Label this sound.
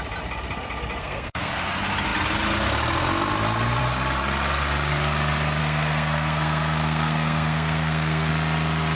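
tractor engine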